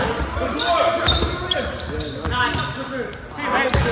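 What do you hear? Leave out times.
Basketball game in a large sports hall: a ball dribbled and bouncing on the wooden court.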